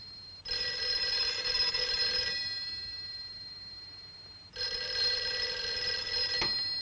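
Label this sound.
telephone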